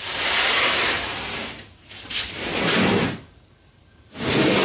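A large sheet of plywood being slid and shifted, three scraping, sliding swishes, the last one the loudest, near the end.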